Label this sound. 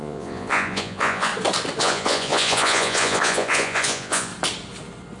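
applause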